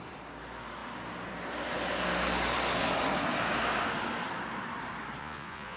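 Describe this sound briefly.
A car passing by on the road.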